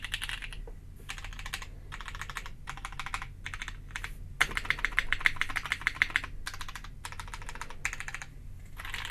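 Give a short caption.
Fast, steady typing on a Hex 3cv2 custom mechanical keyboard with Cherry MX Clear tactile switches, mounted plateless, with GMK Norse keycaps.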